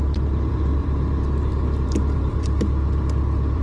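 A steady low mechanical hum, like an engine or generator running, with a few faint light clicks over it.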